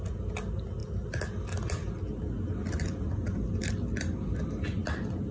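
Puppy crunching a Milk-Bone dog biscuit: irregular sharp crunches and clicks, with one louder crack about four and a half seconds in.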